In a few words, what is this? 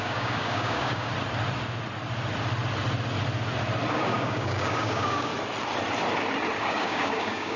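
train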